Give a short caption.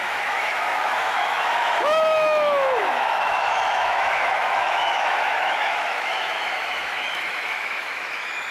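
A large audience applauding and cheering.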